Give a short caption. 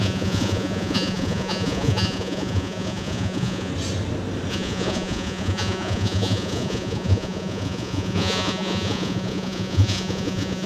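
Street traffic with cars passing close by, mixed with irregular sharp knocks from construction work.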